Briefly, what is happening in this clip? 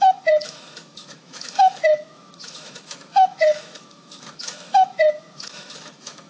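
Electromechanical cuckoo clock striking the hour.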